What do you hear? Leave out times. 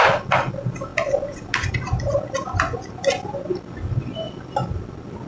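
Small repair tools clicking and tapping on a phone as its screws are taken out: scattered sharp clicks with quiet gaps between.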